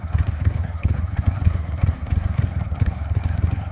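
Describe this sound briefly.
Crawfish boat's engine running with a steady low drone, with irregular clatter of crawfish being shaken out of a wire trap onto a metal sorting table.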